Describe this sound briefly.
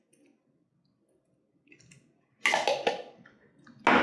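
Metal fork stirring relish into potato salad in a glass bowl.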